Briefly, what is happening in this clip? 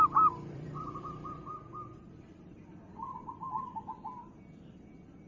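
Zebra dove (perkutut) cooing.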